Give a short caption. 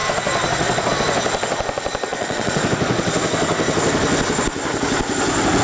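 Boeing CH-47 Chinook tandem-rotor helicopter flying close by as it lifts and climbs away.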